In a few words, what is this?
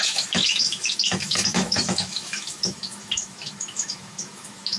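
frying oil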